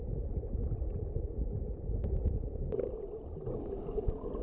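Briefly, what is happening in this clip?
Underwater sound picked up by a submerged camera: a steady low rumble with a droning hum, and scattered sharp clicks.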